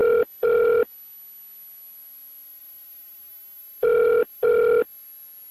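Telephone ringback tone heard down the line while a call rings out: a double ring, two short steady beeps close together, heard twice about four seconds apart over a steady hiss on the line.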